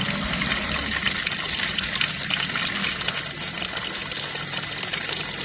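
Shallow water running and splashing steadily, a constant rushing hiss.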